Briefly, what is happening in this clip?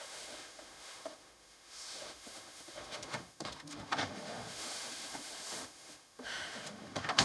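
Irregular handling and knocking sounds in a small room.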